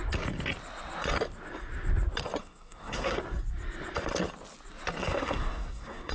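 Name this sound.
digging tool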